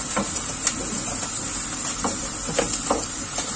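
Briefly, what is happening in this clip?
Small kitchen knife peeling strips of skin off an eggplant: irregular light clicks and scrapes of the blade against the skin, over a steady high hiss.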